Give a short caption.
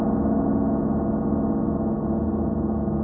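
38-inch Paiste Sound Creation Earth gong ringing on with no new strike: a dense cluster of steady low overtones that slowly fades, with a slow pulsing in its lowest tones.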